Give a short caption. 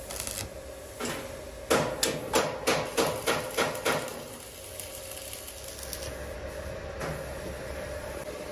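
Steel fabrication work.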